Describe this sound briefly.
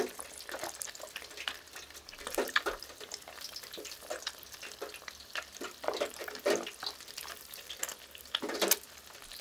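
Ayu (sweetfish) deep-frying in hot oil: a continuous bubbling sizzle dotted with many sharp crackles and pops.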